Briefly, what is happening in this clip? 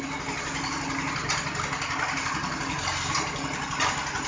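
Coconut husk peeling machine running steadily with a low drive hum, its spiked rollers tearing at a coconut's husk as it is pressed down, with several sharp cracks and snaps of fibre along the way.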